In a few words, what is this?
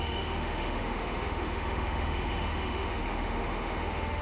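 diesel train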